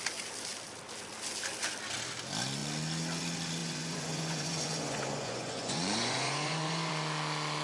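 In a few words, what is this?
fire pump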